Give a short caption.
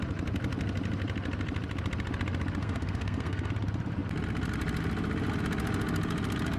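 Single-cylinder diesel engine of a two-wheel walking tractor running steadily while it hauls a loaded wooden trailer through deep mud.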